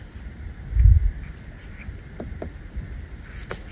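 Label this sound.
yarn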